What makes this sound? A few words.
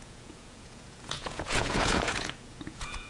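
plastic sleeve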